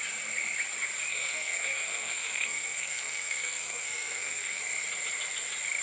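Steady chorus of insects, a continuous high shrill drone with a second, lower trilling band beneath it.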